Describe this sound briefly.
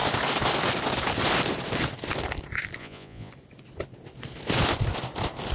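Hands picking ripe bitter melons by hand, with the vines and leaves rustling and the fruit tearing free.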